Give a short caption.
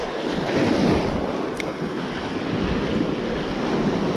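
Small waves breaking and washing over the shoreline in surges, with wind buffeting the microphone.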